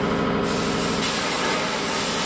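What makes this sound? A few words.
plasma cutter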